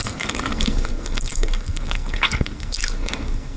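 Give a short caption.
Close-miked chewing of a crunchy snack: a run of crisp crunches and crackles.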